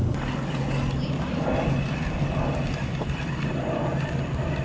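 A steady low engine hum under a wash of wind and water noise.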